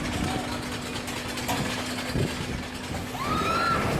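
Drop-tower fairground ride's machinery giving a steady low hum, which stops a little over three seconds in, with a brief low thump a little past halfway. A voice rises in pitch near the end.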